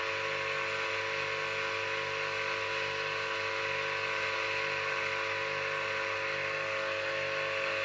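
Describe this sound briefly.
Old Soviet three-phase induction motor (3000 rpm) running without load on 220 V single-phase through a capacitor, wired in delta: a steady electrical hum with a slow, regular beat in its low drone. The owner finds it noisier and hotter-running in delta than in star.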